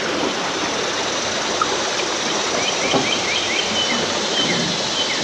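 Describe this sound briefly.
Steady rush of flowing river water.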